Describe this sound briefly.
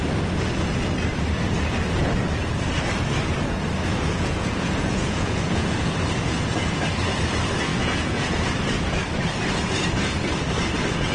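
Freight train of railway tank cars rolling past, loud and steady, its wheels clattering over the rail joints.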